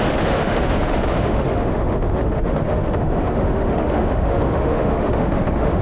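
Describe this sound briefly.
Loud wind noise on a helmet-mounted action camera's microphone at road speed, drowning out the motorcycle.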